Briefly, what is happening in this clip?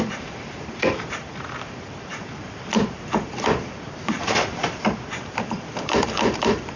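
Irregular sharp metallic clicks and knocks from a Myford metal lathe's saddle and cross-slide handles and levers being worked by hand.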